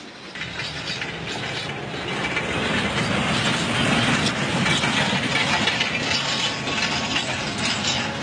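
Narrow-gauge diesel train running on the track, a rumble with rattling and clanking of wheels and cars. It starts about half a second in and grows louder over the next few seconds as it comes close.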